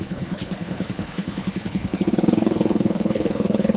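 Small motorcycle engine running with a fast, even pulsing note, growing louder about two seconds in as it draws near.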